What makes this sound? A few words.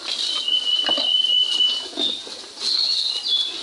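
bird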